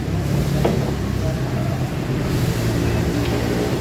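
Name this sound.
pool balls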